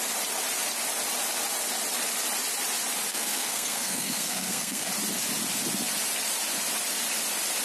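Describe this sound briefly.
Heavy rain falling steadily on clay-tiled roofs and whitewashed walls: a dense, even hiss.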